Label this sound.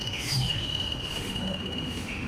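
insect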